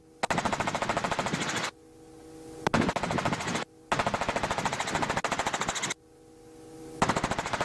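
Robinson R44 helicopter noise heard through the headset intercom: a rapid, even pulsing of rotor chop that comes in bursts of one to two seconds. Each burst cuts in and out abruptly, and between them is a fainter hiss with a steady hum.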